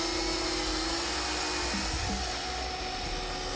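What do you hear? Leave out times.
Electric motors and gearboxes of a Huina remote-control toy excavator whining as its boom and bucket move, the pitch stepping up and down and cutting in and out with each movement.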